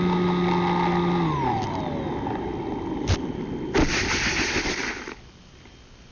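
Mini Skywalker's electric motor and propeller running at a steady pitch, then winding down as the throttle is cut about a second in, leaving air rushing past as the plane glides. A click follows, then a loud scraping rush lasting about a second and a half as the plane belly-lands and slides through the grass, ending suddenly with only a steady hiss left.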